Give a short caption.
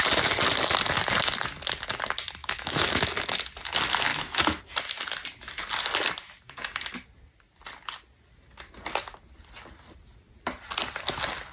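Clear plastic candy wrappers crinkling as they are handled and turned over, in irregular bursts with short pauses.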